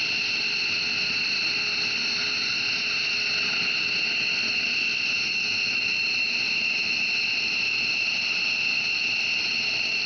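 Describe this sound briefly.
Twin F100 turbofan engines of an F-15J Eagle fighter running steadily after start-up: a loud, steady whine of several high tones over a rushing hiss, holding the same pitch throughout.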